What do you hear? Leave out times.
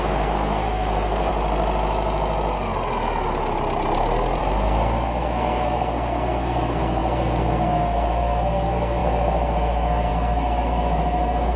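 Ursus 914 tractor's diesel engine running steadily under load while it pulls a large oak log with its rear winch.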